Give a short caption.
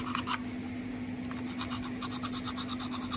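Sandpaper rubbed back and forth by hand on the stainless-steel ends of SBM-20 Geiger-Müller tubes, cleaning the metal to a shine before soldering, in several short bouts of quick strokes with pauses between. A steady low hum runs underneath.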